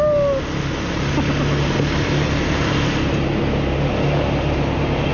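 Automatic ATV engine running steadily as it is ridden.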